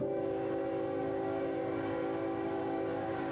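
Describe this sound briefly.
Norfolk Southern GE ES44AC diesel locomotive approaching, its rumble slowly growing.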